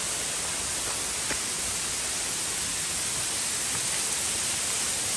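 Steady, even rush of a waterfall, with one faint tick about one and a half seconds in.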